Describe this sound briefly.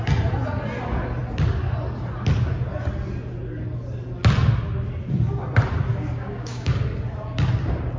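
Basketballs bouncing on a hardwood gym floor.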